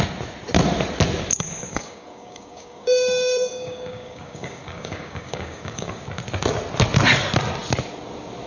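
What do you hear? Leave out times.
Running footsteps and ball thuds on a sports-hall floor.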